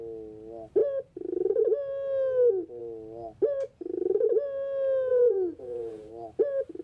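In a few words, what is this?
dove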